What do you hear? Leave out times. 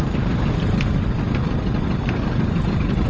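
Small boat's outboard motor idling steadily, a low even hum.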